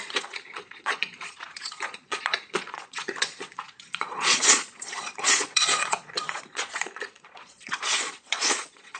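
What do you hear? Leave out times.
Close-miked eating sounds: wet chewing, smacking and crunchy bites of spicy raw oyster salad with boiled pork and kimchi, coming in irregular bursts with a few louder bites.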